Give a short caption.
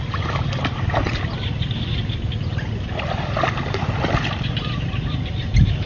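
Water sloshing and trickling, with a few sharp, louder sounds breaking through now and then.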